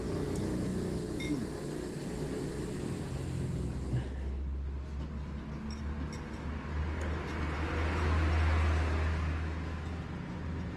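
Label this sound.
road traffic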